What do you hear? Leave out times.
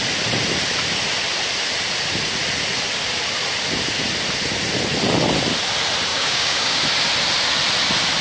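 Steady rush of flowing creek water and a nearby waterfall, with irregular low gusts of wind buffeting the microphone.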